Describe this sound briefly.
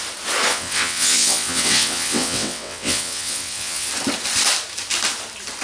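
Black plastic and bubble wrapping crinkling, rustling and tearing as a parcel is unwrapped by hand, in irregular bursts of rustle.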